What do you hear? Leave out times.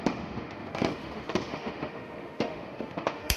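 New Year fireworks and firecrackers going off across a city, a steady run of sharp bangs and crackling.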